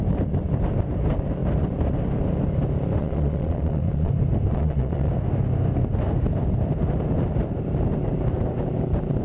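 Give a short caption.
Kawasaki ER-5's 500 cc parallel-twin engine running loud through a Delkevic Mini 8-inch slip-on exhaust while the bike is ridden along, its note rising and falling a little with the throttle.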